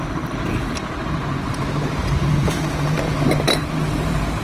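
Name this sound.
spray gun parts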